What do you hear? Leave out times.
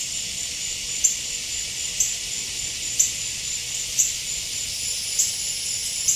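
Outdoor insect chorus: a steady high-pitched trilling hiss from many insects.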